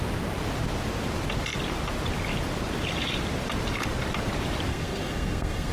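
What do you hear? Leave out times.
Canoe paddling on calm water: faint paddle strokes with soft splashes and drips, broken by a few sharp clicks.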